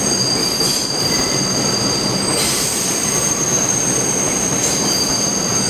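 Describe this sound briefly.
Subway train wheels squealing as the cars round a tight curve: several high squeal tones hold, fade and return over the noise of the cars.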